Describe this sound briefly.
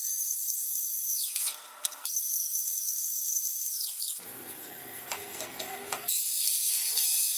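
Small steel parts handled quietly on a steel table.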